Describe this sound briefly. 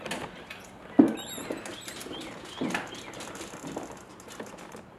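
Footsteps of several people walking across a hard kitchen floor, uneven clicks and taps with light clatter.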